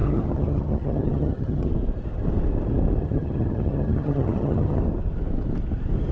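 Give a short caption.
Motorcycle engine running steadily as the bike rides along a rough dirt track, with wind noise on the microphone.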